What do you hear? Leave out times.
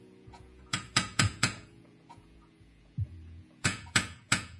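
A metal spoon clinking against a stainless steel saucepan of cheese sauce: about a dozen sharp taps in groups of two to four.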